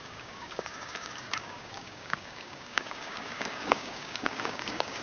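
Rain falling on a lake, a steady hiss with many separate drops striking the water and standing out as sharp ticks.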